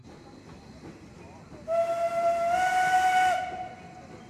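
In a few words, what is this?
steam whistle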